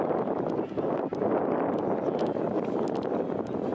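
A cloth flag flapping in the wind, a steady rush of wind with many small sharp snaps of the fabric.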